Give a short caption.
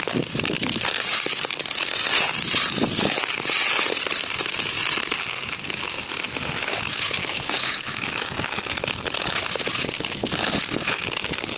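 Bauer hockey skate blades scraping and gliding over rink ice close to the microphone: a continuous crackling scrape of stride after stride.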